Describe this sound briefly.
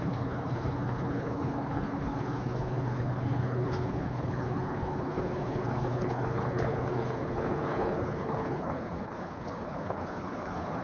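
Steady low engine drone holding a few pitches that shift slightly now and then.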